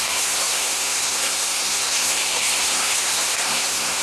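Meat frying in fat on an electric flat-top griddle (bacon, chicken thighs under a press, burger patties): a steady, even sizzle with a few faint pops.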